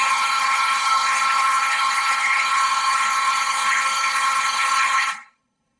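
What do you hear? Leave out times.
Mechanical fire alarm horns, a Wheelock 7002T and a Faraday 6230 wired together on two 9-volt batteries, sounding a loud, steady buzzing tone.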